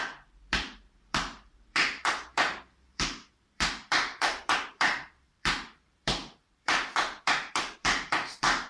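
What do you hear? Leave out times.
Body percussion: hand slaps on the knee and on the chest, playing two interlocking rhythms. The knee part beats out the rhythm of the tongue twister "Un plat blanc pla, ple de pebre negre està" while the other hand keeps the accompanying pattern, in repeating phrases with short pauses between them.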